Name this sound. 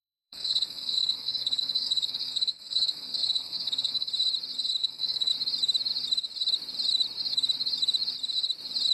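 cricket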